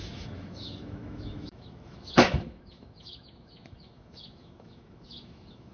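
A cardboard shipping box set down on a glass tabletop with a single sharp knock about two seconds in. Small birds chirp faintly in the background.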